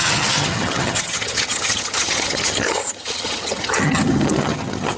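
A plastic-gloved hand mixes chili-seasoned vegetables by hand in a basin, making wet squelching, crinkling and crunching sounds. A short low burst comes about four seconds in.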